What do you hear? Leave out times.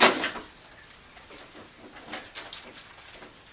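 Things being handled and moved about.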